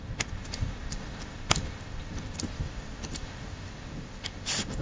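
Typing on a computer keyboard: a scatter of single keystroke clicks at uneven spacing over a low background hum.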